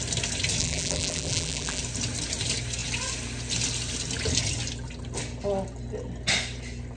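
Kitchen tap running into a sink, shutting off about four and a half seconds in; a sharp knock follows near the end.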